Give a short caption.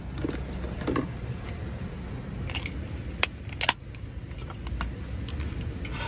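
A few light clicks and knocks from a plastic cooler's push-button latch and lid.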